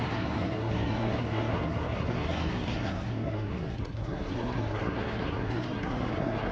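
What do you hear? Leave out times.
ATV engine running steadily while riding across open ground, with wind buffeting the microphone.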